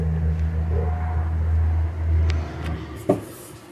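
Low engine rumble of a passing vehicle, growing louder and then fading away after about two and a half seconds, with a single short knock near the end.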